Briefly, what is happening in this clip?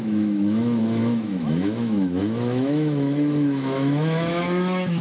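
Maruti Suzuki Gypsy 4x4's engine revving hard under load as it climbs a muddy rut.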